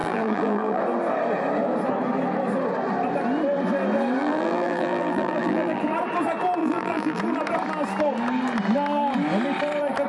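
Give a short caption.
Two drift cars' engines revving hard during a tandem drift, their pitch climbing and dropping over and over with the two engines overlapping.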